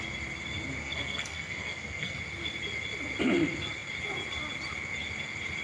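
Steady high-pitched chorus of night insects, two unbroken shrill tones. About three and a half seconds in, a brief falling vocal sound.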